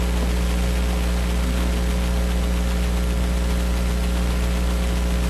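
Steady low electrical mains hum with faint hiss.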